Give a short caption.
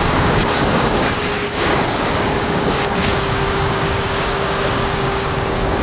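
Motor and propeller of a radio-controlled FPV model airplane running steadily, heard close up from the plane's own camera, with wind rushing over the microphone.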